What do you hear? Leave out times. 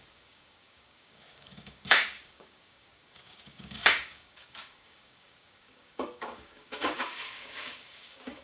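Knife cutting through raw peeled potatoes on a wooden cutting board.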